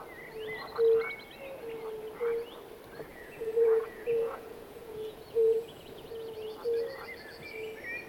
Sirutėnai, Lithuania, fire-bellied toads
Fire-bellied toads (Bombina Bombina) singing.